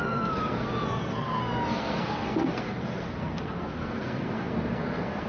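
A siren wailing in the distance, its pitch sliding slowly down and then rising again, over a steady hum of city traffic. There is a brief low knock about two seconds in.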